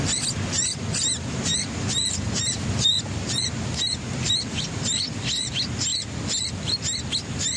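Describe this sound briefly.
Songbird nestlings begging.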